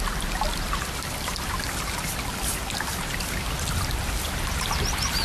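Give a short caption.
Mountain stream running and trickling over stones, a steady watery hiss, with a few faint high chirps.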